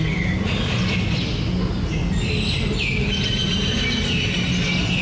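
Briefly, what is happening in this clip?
Outdoor ambience of birds chirping and calling.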